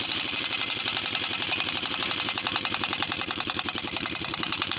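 Gas torch flame hissing steadily at close range with a fast, even flutter, heating the steel around a seized ball joint so it expands and can be pressed out.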